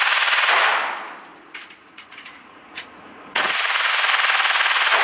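A 9mm Glock 19 pistol, converted to full auto with an auto sear, fires in long bursts at a cyclic rate of about 1,200 rounds a minute. One burst ends about a second in and echoes off briefly. Another starts about three and a half seconds in and runs about a second and a half.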